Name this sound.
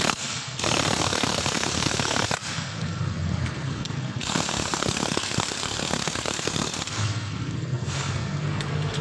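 impact wrench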